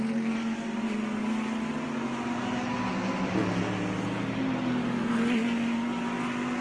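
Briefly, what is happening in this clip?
GT race cars' engines running hard as they pass through a corner, the engine note falling and rising several times as they brake, shift and accelerate away.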